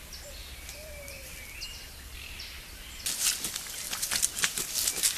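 Wild boar and their striped piglets foraging on the forest floor: a dense run of crackling and rustling in dry leaves and twigs under their feet and snouts, starting about halfway through. Before that there is only a low outdoor rumble with a few faint wavering calls.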